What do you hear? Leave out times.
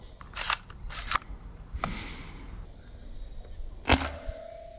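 ZWQ S200 Fire Rat spring-powered Nerf pistol being worked and fired.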